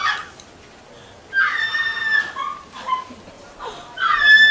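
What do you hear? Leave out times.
A woman's voice crying out in high-pitched squealing wails, about seven short cries with pauses between, some bending in pitch.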